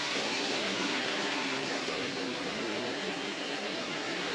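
Surf breaking and washing up a sandy beach: a steady rush of waves.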